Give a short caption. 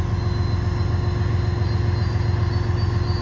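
Diesel locomotive of a freight train running steadily, a loud low rumble with a steady engine drone that slowly gets louder.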